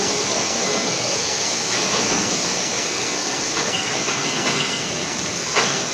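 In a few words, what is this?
metal strikes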